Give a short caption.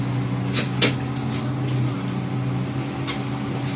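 Passenger-cabin noise of a Kyiv-12.03 trolleybus: a steady low hum.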